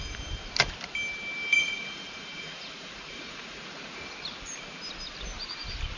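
Fishing reel being worked while lure fishing: a few sharp clicks and a thin, steady whine from the reel. Small birds chirp briefly in the second half.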